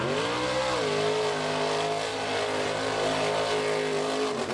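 Mud bog truck's engine revving hard as it launches through a dirt pit, tires spinning. The engine note climbs steeply over the first second, holds high and steady, then dips briefly near the end before climbing again.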